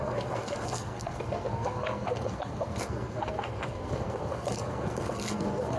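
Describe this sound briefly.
A flock of chickens clucking softly while feeding, over frequent sharp clicks of beaks pecking kale off a wooden deck.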